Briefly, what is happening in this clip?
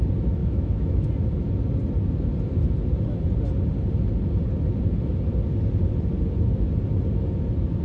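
Steady low rumble of jet engines and airflow heard inside an airliner's cabin during descent, with a steady mid-pitched hum running through it.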